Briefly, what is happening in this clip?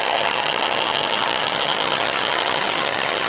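O-gauge model passenger train rolling past close by on three-rail track, its wheels making a steady rushing rattle.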